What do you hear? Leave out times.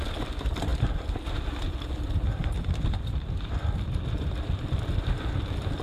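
Wind buffeting an action camera's microphone over the rumble and rattle of a mountain bike rolling fast down a dry dirt downhill trail.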